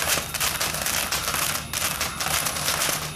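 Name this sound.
cat toy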